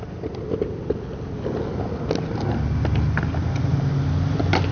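Skateboard rolling on concrete, with several sharp clacks of the board against the ground and a low rumble that grows louder about halfway through.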